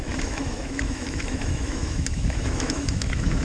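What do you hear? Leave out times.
Mountain bike rolling fast down a dirt trail: a steady low rumble of tyres on packed dirt and wind on the microphone, with scattered clicks and rattles from the bike.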